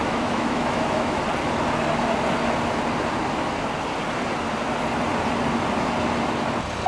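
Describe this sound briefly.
A steady mechanical drone of fire apparatus engines running at a fire scene.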